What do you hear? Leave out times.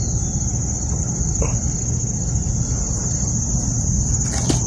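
Steady high-pitched chorus of insects droning without a break, over a low rumble, with a few faint clicks from handling.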